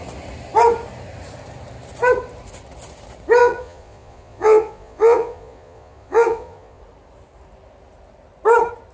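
A dog barking: about nine single, short barks, roughly a second apart, with a longer pause before the last two.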